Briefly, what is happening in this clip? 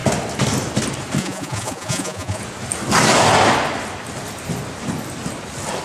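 Hoofbeats of an Appendix Quarter Horse on the dirt footing of an indoor arena, soft, frequent thuds.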